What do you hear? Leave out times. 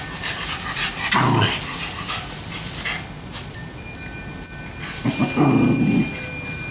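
A Jack Russell Terrier mix and a Norwich Terrier puppy play-fighting.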